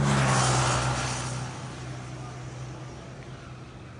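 A motor vehicle's engine with a steady low hum and hiss, loudest in the first second and a half, then fading away.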